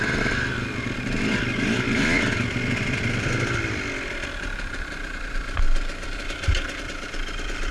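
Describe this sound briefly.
Dirt bike engine running as it is ridden over a rough track, with sharp clattering knocks from bumps.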